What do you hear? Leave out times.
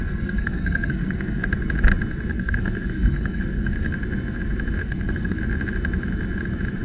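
Boeing 767-300ER cabin noise in flight: the steady rush of airflow and jet engines.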